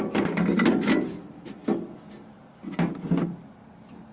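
Irregular knocks and clicks of metal parts and a hand tool being handled while fitting a battery tray: a quick run in the first second or so, a single knock about two seconds in, and a couple more around three seconds.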